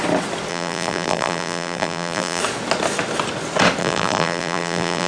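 Light plastic clicks and taps as a laptop's keyboard deck is set down onto its bottom case and handled, with two louder clicks a little past halfway.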